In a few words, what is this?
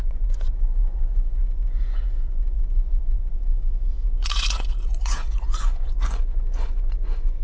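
chewing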